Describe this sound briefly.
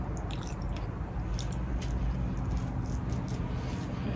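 Close-miked eating: wet, squishy chewing and small mouth clicks of someone eating soft squash and shrimp in coconut-milk sauce, over a steady low hum.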